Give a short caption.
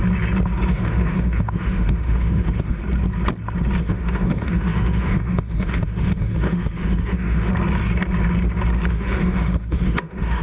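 Mountain bike rolling fast over a rough trail: a steady, loud rumble of wind buffeting the microphone together with tyre noise, with a few brief dips.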